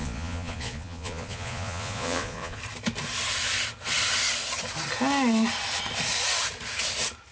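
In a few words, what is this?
hands on canvas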